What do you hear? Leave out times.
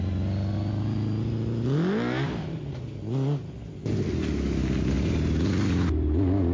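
Honda CBR600 inline-four motorcycle engine driving a reverse trike.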